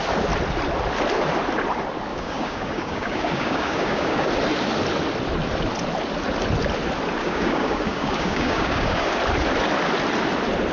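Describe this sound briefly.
Surf washing and splashing over jetty rocks, with wind rushing on the microphone.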